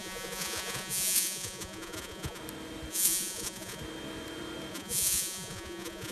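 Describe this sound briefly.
Hydraulic embossing press running with a steady hum.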